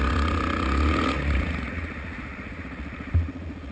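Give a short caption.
Suzuki DR-Z single-cylinder four-stroke motorcycle engine running on the move, heard from a helmet-mounted camera with wind on the microphone.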